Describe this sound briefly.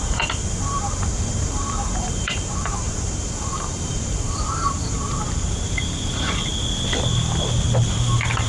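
Steady high trilling of insects in a tropical garden, with small repeated chirps from frogs or birds.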